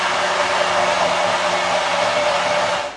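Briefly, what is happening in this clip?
Electric hand (immersion) blender whirring as it blends a thick tahini dressing in a tall glass jar.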